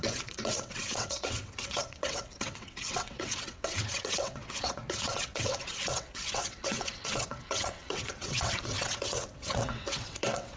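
A metal utensil stirring and scraping through glitter-glue slime in a stainless steel bowl, a fast, irregular run of wet scrapes and clinks against the metal. It is Elmer's Glitter Glue mixed with Elmer's Magical Liquid activator, thickening into slime as it is stirred.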